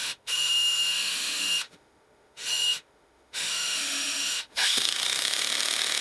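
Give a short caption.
Cordless drill drilling pilot holes into the edge of plywood: a few short trigger blips.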